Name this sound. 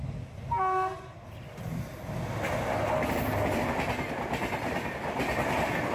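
train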